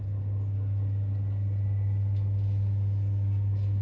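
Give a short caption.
On board a Metro Cammell electric multiple unit train on the move.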